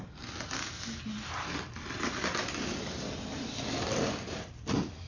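A blade slitting the packing tape along a large cardboard box, a scraping, tearing noise lasting several seconds. A single sharp knock comes near the end.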